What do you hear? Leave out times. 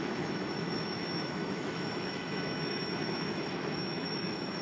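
Jet engine running steadily.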